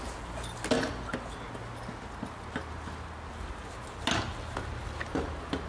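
Stunt scooter hitting asphalt during a jump trick: two sharp slams, about a second in and about four seconds in, followed by lighter clacks and rattles as it rolls on over the cracked surface.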